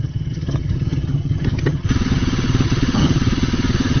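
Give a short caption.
About six short hisses of an aerosol chain lube being sprayed onto a dirt bike's drive chain, over a motorcycle engine running steadily.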